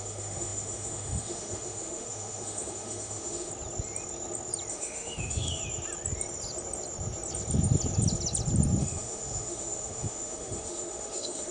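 Insects trilling steadily at a high pitch, with scattered faint bird chirps and a few low rumbles about seven and a half to eight and a half seconds in.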